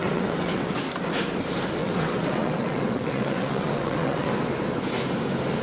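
Steady mechanical rumble of screen-print shop machinery, with a few faint clicks and clatters on top.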